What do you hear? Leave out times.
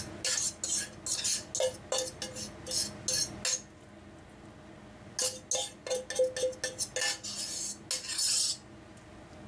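Utensils scraping and clinking against bowls as a mayonnaise salad is scooped from one bowl into another. A few scattered clicks come first.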